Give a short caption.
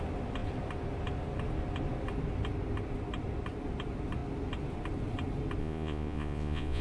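A steady low rumble with a constant hum, under a fast, even ticking and scattered sharp chirps from a large flock of small birds swarming overhead.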